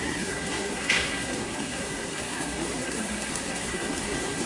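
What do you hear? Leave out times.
Steady whooshing roar of restaurant ventilation and charcoal-grill noise, with meat fat crackling and sizzling over the coals.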